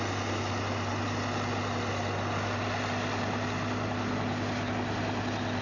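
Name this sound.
diesel engine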